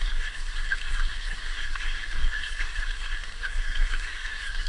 Utena, Lithuania, underwater
hydrophone in the city's lake. some low noise from the traffick, some motor noise from the water pump, some water insects and underwater flows